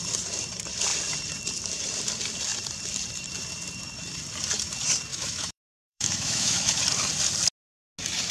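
Dry leaf litter crunching and rustling under a foraging macaque, over a steady outdoor background rumble with a faint high insect whine. The sound cuts out completely twice for a moment near the end.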